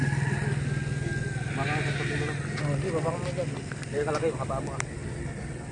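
A steady low engine hum, fading out about halfway through, with faint voices of people talking and one sharp click near the end.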